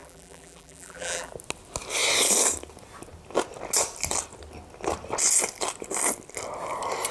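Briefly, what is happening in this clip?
Close-miked eating.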